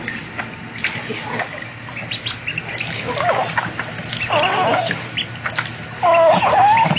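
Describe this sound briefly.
Ducklings paddling and splashing in a shallow tub of water, with small drips and splashes throughout.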